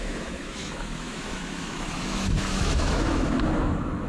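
Engine noise of a passing vehicle, a rushing sound that swells to a peak about three seconds in, with a few low thumps near the peak.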